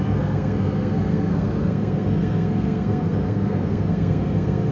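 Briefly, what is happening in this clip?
Diesel engine of farm machinery running at a steady speed, a constant low drone that holds the same pitch throughout.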